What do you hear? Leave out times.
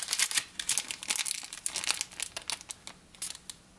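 Thin clear plastic wrapping crinkling as it is handled and pulled off, in crackly bursts.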